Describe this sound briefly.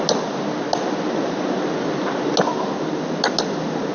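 Computer mouse clicking as a right-click menu is worked: about seven sharp clicks spread through, including two quick double-clicks, over a faint steady hiss.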